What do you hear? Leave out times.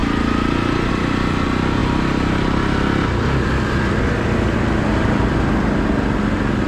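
Motorcycle engine running steadily on the move, with heavy wind rumble on the microphone.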